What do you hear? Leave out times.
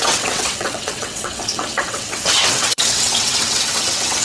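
Cornmeal-coated perch frying in hot oil in a cast iron skillet: a soft, steady sizzle with scattered small pops and crackles.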